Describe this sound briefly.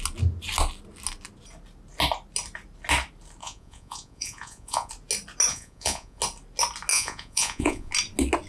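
Banana slices and brown sugar mashed with metal cutlery in a glass tumbler.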